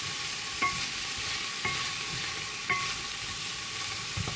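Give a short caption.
Turkey pieces and sliced carrots sizzling in oil in a stainless steel pan.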